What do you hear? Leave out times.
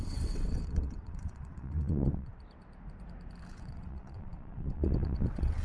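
Spinning reel being cranked, its gears and handle turning with a fine ticking as line is wound in against a hooked fish.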